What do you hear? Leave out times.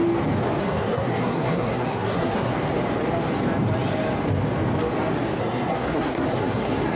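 Several electric RC race trucks running laps on an indoor off-road track: high motor and gear whines rise and fall with throttle over a dense rush of tyre and track noise.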